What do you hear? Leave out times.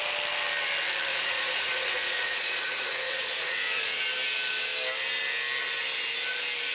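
Angle grinder cutting a steel bar: a steady motor whine over the hiss of the cut.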